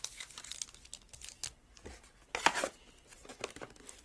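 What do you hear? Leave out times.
Trading-card packaging being torn open and handled by hand: tearing and crinkling, with scattered taps and clicks.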